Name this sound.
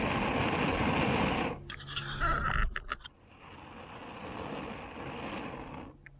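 blowing on tinder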